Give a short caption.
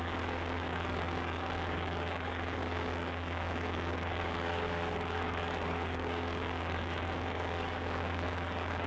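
Single-engine light aircraft's engine and propeller running steadily, heard from inside the cockpit: a loud, even low hum with steady tones above it.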